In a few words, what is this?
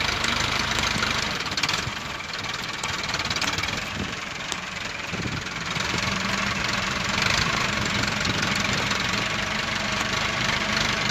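tractor engine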